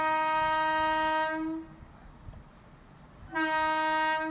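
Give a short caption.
Two loud blasts of a horn held at one steady pitch.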